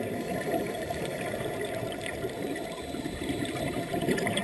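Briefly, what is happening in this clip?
Underwater ambience on a scuba dive: a steady low rumble of water.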